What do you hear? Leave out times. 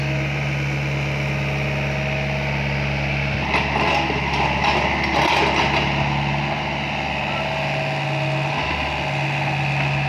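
SDLG mini excavator's diesel engine running steadily under digging load.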